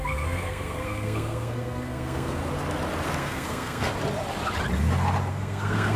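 A car accelerating hard, its engine revving up twice while the tyres squeal.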